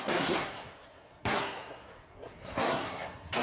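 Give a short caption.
Rifle gunfire on a shooting range's firing line.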